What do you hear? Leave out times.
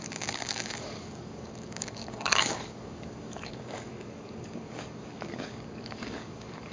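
Biting into and chewing a crusty homemade French baguette, the crisp crust crunching.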